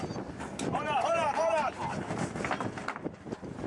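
A man's voice calls out in one drawn-out shout over background crowd noise. Scattered sharp metallic clinks come from hand tools working on a tractor.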